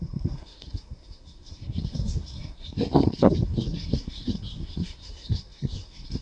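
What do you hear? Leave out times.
Crickets trilling steadily.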